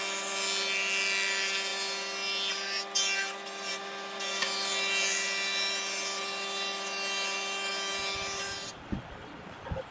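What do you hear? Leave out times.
Combination jointer and thickness planer running with boards fed through: a steady motor hum under a dense cutting hiss that drops out briefly a few times between boards.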